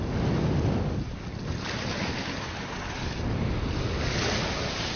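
Wind buffeting the microphone, with surf washing against the rocks of a jetty in swells.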